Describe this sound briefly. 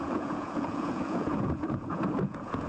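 Loud rushing whitewater of a small stream rapid heard close up from a kayak, with constant splashing and irregular knocks of water against the boat and paddle.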